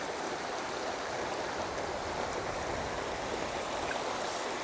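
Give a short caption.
Steady rush of river water flowing over rocks and small rapids.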